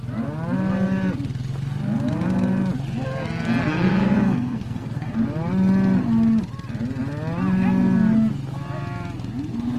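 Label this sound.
cattle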